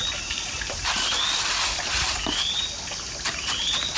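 A bird repeats a short rising whistle about once every second and a quarter, over scrapes and a few sharp knocks, stronger near the end, as a shell bowl scoops grey mix from a pile and tips it into a mold.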